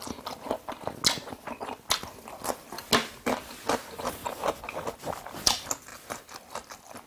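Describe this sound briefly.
Close-miked eating: chewing and biting of jajangmyeon noodles and crispy fried tangsuyuk pork.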